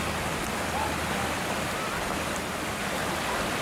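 Steady hiss of outdoor background noise, with faint, distant voices now and then.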